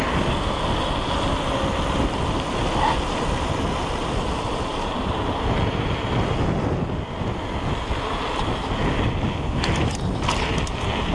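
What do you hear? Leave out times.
Wind buffeting the microphone of an action camera on a mountain bike rolling fast down a paved road, over a steady rumble of tyres and bike, with a few brief clicks and rattles.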